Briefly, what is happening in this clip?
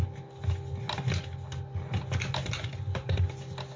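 Scattered knocks and rustles of kitchen handling.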